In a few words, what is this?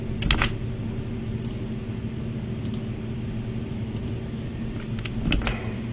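computer keyboard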